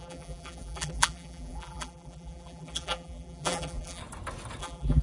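Scattered sharp clicks and clinks of Royal Oak hardwood lump charcoal pieces knocking together as they are shifted by hand in the grill's charcoal bed, with a brief low rumble near the end.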